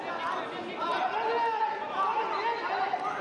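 Several voices calling and shouting over one another, as of soccer players talking across the pitch during play, with no single clear speaker.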